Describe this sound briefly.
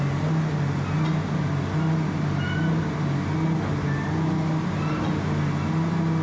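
Nuhn sand bedder's engine and spreader running steadily, the pitch stepping up and down a little.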